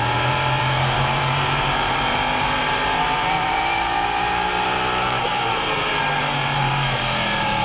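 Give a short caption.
Open modified race cars running at speed in a pack, engines loud and continuous.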